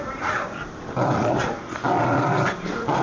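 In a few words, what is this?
dog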